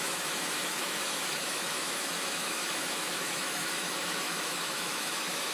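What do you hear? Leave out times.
Bolde Super Processor's electric motor spinning its citrus-juicer reamer while a lemon half is pressed onto it.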